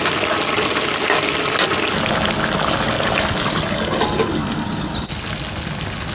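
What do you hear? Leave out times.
Chicken in a thick cashew-and-onion sauce sizzling and bubbling in a karahi on a gas stove, with scattered sharp clicks and knocks of a utensil and the metal lid against the pan.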